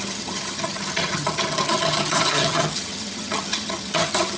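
Small screwdriver backing a screw out of a laptop's plastic bottom cover: light, irregular clicks and ticks of the tool on the screw and case, with a few sharper clicks about two seconds in and near the end.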